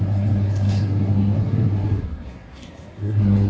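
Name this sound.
washing machine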